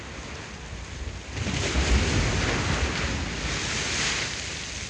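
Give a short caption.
Ocean waves washing and surging, with wind.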